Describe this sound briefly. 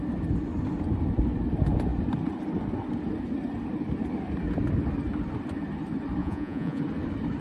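A 7¼-inch gauge miniature railway train rolling along the track, heard from on board: a steady low rumble of wheels on rail.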